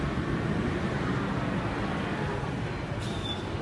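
Steady street noise from a crowd of people on motorbikes with traffic, with a single short click about three seconds in.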